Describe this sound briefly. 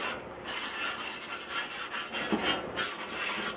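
Diamond file rubbed in quick back-and-forth strokes along the freshly cut edge of a pane of window glass, smoothing the sharp edge. It comes as three runs of strokes with short pauses between them.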